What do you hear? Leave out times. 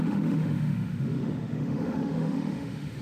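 A motor vehicle passing by.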